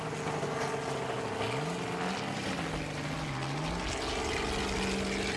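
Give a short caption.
Rally car engine revved up and down several times, rising and falling in pitch, as the car struggles to pull itself out of deep mud while being pushed free.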